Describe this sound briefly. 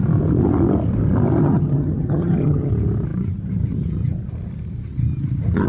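Lions growling and snarling over a freshly caught buffalo calf, squabbling as they feed on the kill. A continuous low rumble of growls runs throughout, with repeated louder, wavering snarls rising out of it.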